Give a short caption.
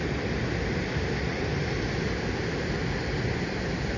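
Steady rushing of whitewater rapids on the Youghiogheny River, an even, unbroken hiss of moving water.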